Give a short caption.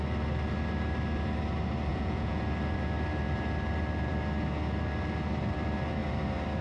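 Jet airliner engines heard from inside the passenger cabin during the climb after takeoff: a loud, steady rush over a low drone, with several steady high whining tones.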